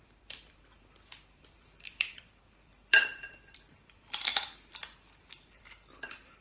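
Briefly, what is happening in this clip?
Irregular clicks, cracks and clinks of eating cooked crabs by hand: shells cracking and snapping apart, and glass and ceramic dishes knocking against each other and the table, some clinks ringing briefly.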